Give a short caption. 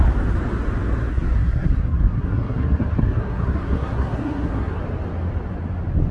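City street traffic.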